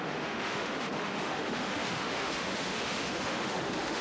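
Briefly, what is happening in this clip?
Loud, steady rush of wind and road noise from a car moving at highway speed, the wind buffeting the phone's microphone. It starts abruptly a moment in.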